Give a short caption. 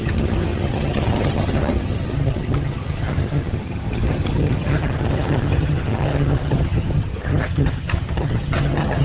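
Mountain bike descending a dry dirt trail at speed: steady tyre rumble over the dirt with rattles and knocks from the bike over bumps, a few brief high squeaks, and wind buffeting the microphone.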